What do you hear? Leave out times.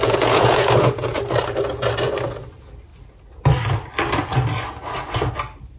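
Clear plastic blister tray and plastic parts bags crinkling and crackling as they are handled, in irregular spells with short pauses.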